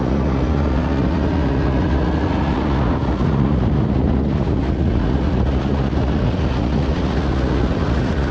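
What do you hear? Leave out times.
Kawasaki Ninja 400's parallel-twin engine at racing revs, heard from an onboard camera through heavy wind noise. The pitch repeatedly climbs and drops back as it shifts gears and slows for corners.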